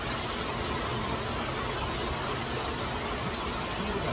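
Steady, even hiss of heavy rainfall mixed with rushing water from a swollen stream.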